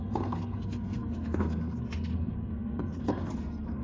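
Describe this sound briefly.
Tennis ball struck with rackets in a serve and rally.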